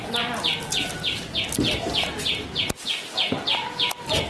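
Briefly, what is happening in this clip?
Rhythmic background chirping.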